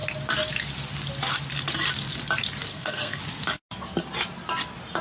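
Chopped garlic sizzling in hot soybean oil in a metal wok, with a metal spatula scraping and clinking against the pan as it is stirred. The sound breaks off for an instant a little under four seconds in.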